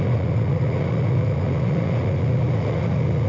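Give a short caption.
Cessna 310Q's twin six-cylinder piston engines and propellers heard inside the cockpit, a loud, steady, deep drone at even power during the approach. Short snatches of voice come through a few times.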